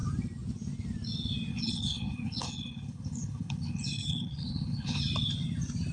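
A bird calls over and over in short, high, chirpy phrases above a steady low rumble. A single sharp click comes about two and a half seconds in, and the rumble stops abruptly near the end.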